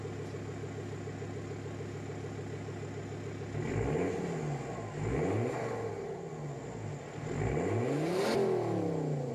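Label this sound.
car exhaust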